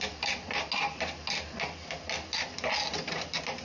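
Metal spoon stirring mustard seeds as they dry-roast in a small pan, the seeds rattling and scraping against the pan in short strokes about four times a second.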